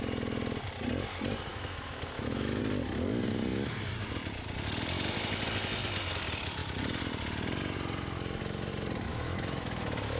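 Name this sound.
dirt bike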